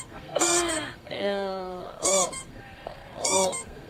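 A bird calling several times in short, high-pitched calls at irregular gaps of a second or more.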